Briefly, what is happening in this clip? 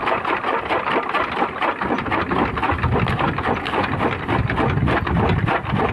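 Bull-powered gear toka machine (chaff cutter) running.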